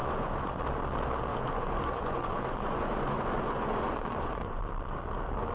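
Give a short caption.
Steady road and engine noise inside a moving Fiat Siena, as recorded by a dashcam's built-in microphone.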